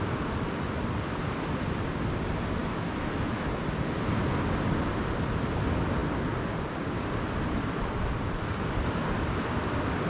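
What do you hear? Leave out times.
Low surf breaking and washing up a sandy beach.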